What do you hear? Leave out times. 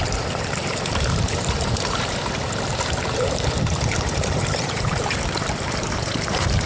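Shallow floodwater trickling over a muddy path, dotted with frequent short splashes and slaps as stranded catfish flop and hands grab them in the water.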